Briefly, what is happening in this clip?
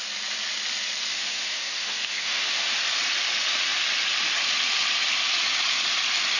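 Salmon belly pieces sizzling in a hot cast-iron skillet with teriyaki sauce in the pan.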